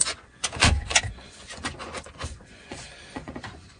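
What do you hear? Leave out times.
Plastic console trim being pried at with a plastic trim tool and a screwdriver: irregular clicks, scrapes and small knocks as the handbrake switch unit is levered loose, with a few sharper snaps of plastic clips along the way.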